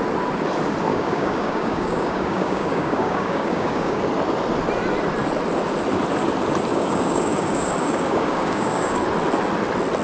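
Steady rushing of river water flowing through a shallow stretch.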